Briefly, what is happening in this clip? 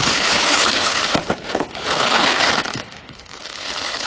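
A Dominator "Crossette Crush" 500-gram fireworks cake firing: sharp bangs of the crossette breaks over a dense hissing crackle.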